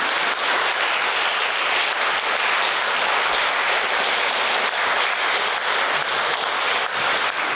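An audience applauding steadily, thinning out near the end.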